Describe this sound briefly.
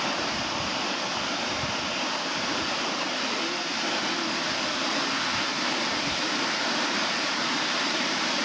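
Tall waterfall pouring down a rock face into a shallow pool: a steady, unbroken rush of falling water.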